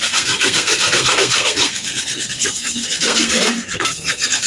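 Shoe brush scrubbing a black combat boot to polish it, in rapid, regular back-and-forth strokes.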